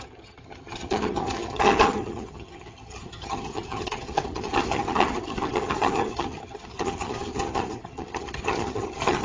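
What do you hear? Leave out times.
Charcoal being tipped from a bag into a metal charcoal grill.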